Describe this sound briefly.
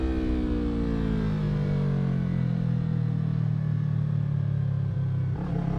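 Yamaha YZF-R3's parallel-twin engine heard from the rider's seat over wind rush.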